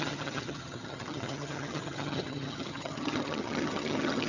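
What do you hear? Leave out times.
Mobility scooter rolling over the plank deck of a footbridge, a steady low rumble of wheels on boards.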